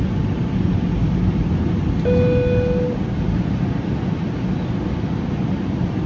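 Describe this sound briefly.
Airbus A321 cabin noise during descent: a steady low rumble of engines and airflow heard from a seat just behind the wing.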